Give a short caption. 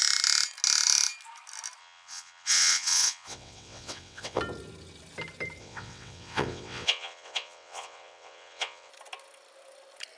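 Hand tools on a wheel loader's axle hub bolts: short separate bursts of ratcheting and metal clicking, with quiet gaps between them.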